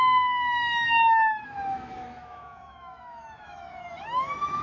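Fire rescue truck's siren wailing as the truck passes, loud at first, then its pitch falling slowly as it fades away. About four seconds in, a second emergency vehicle's siren starts a rising wail and holds at the top.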